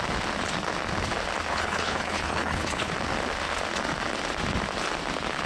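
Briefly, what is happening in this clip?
Steady rain pattering on an umbrella held overhead.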